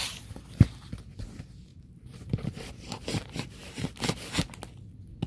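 Hands picking and pulling at packing tape on a cardboard box: irregular scratching, crinkling and short tearing sounds, with a sharp knock about a second in.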